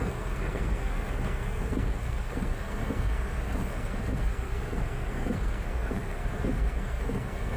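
Rain falling on a car's roof and windscreen, heard from inside the cabin: scattered drops tapping irregularly over a low steady rumble from the stationary car.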